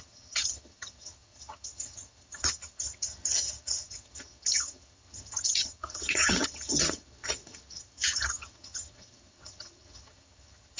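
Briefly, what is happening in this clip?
Close-miked chewing of soft chicken meatballs and chicken feet in chili sauce: irregular wet mouth clicks and smacks, with a couple of louder, fuller bursts along the way.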